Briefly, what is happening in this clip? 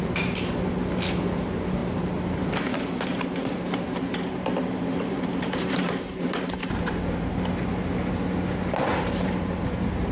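Clicking and light clatter of a hand tool and motorcycle parts being handled during reassembly.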